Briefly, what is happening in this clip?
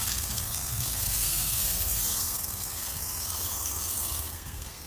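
Water from a garden hose, first running near a plastic bucket.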